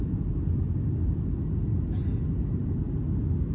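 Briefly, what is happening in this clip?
Steady cabin noise of a Boeing 757 in flight: an even low rumble of engines and airflow heard from inside the cabin.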